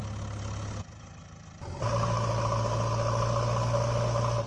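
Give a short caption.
Birds chirping faintly.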